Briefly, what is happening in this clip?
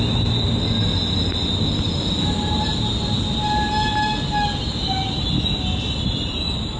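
Class 350 Desiro electric multiple unit drawing to a stop at the platform.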